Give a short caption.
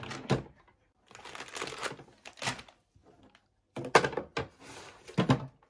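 Household items being handled and put into a wooden nightstand drawer: rustling plastic packaging and light knocks on wood, loud and irregular.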